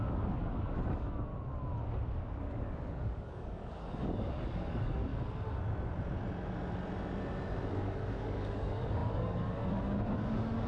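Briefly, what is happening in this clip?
Riding a Super Soco TC Max electric motorcycle: wind and road noise rushing over the GoPro's microphone, with a faint motor whine.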